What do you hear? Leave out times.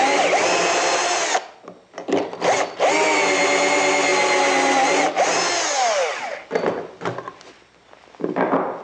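Cordless drill boring pocket holes through pine with a stepped bit in a Kreg pocket-hole jig.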